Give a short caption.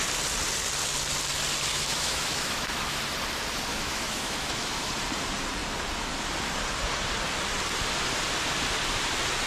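Steady rushing of a mountain river in the gorge below.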